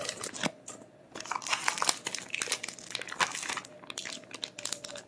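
Plastic food packaging crinkling and rustling in irregular bursts as sliced red onions are emptied from their bag into a bowl. There is a short lull about a second in, and it dies down near the end.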